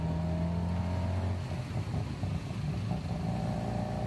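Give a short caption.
A tuk-tuk's small engine running as it drives, heard from inside the open passenger cab.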